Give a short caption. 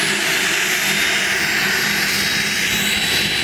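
US Coast Guard Dolphin (Eurocopter Dauphin) helicopter running on the ground during startup: its twin turboshaft engines and rotor make a loud, steady noise, with a high turbine whine that climbs slowly in pitch as the engines spool up.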